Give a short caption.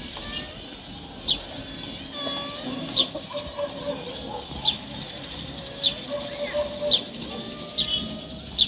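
Small birds chirping.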